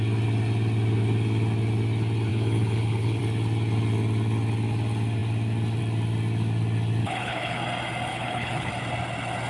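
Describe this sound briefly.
Rice combine harvesters running steadily while cutting paddy, in several clips one after another.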